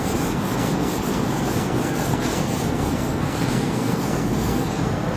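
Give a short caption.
Whiteboard eraser rubbed back and forth across a whiteboard, a steady scrubbing in quick repeated strokes.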